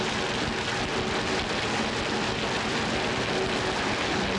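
A steady, even hiss of rushing noise, strongest in the upper range, with no clear rhythm or pitch.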